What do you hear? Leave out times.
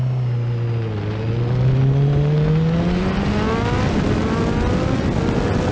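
Superbike engine running hard on track, its pitch climbing under acceleration and dropping back several times over the stretch.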